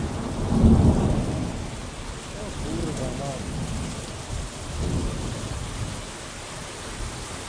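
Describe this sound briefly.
Heavy rain pouring down with a steady hiss through a thunderstorm.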